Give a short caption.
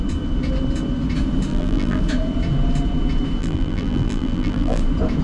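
Siemens Combino tram running on street track: a steady rumble of wheels on rails with scattered clicks and knocks.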